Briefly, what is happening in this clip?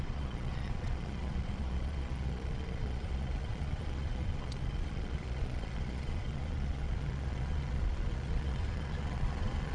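Car engine idling steadily, heard from inside the cabin.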